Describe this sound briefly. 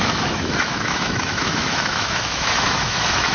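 Wind rushing over the microphone of a camera carried by a moving skier, with the hiss of skis sliding on packed snow.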